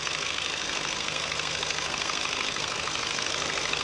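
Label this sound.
diesel engine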